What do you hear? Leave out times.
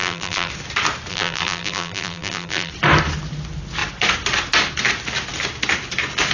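A deck of oracle cards being shuffled by hand.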